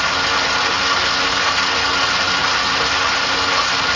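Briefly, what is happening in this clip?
Motor of an enMotion paper towel dispenser running continuously: a steady mechanical whir with several fixed tones and no change in speed.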